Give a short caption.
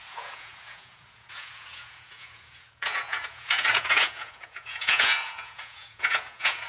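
Irregular clinks, taps and knocks of small hard objects being handled.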